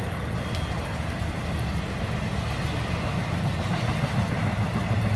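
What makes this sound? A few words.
freight train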